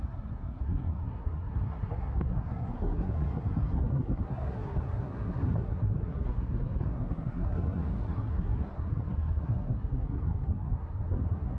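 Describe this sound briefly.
Street traffic heard while riding: a motor vehicle engine hums steadily.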